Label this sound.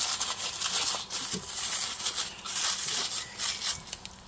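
cling film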